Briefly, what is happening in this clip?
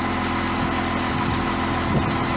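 International DT466 inline-six turbo diesel idling steadily.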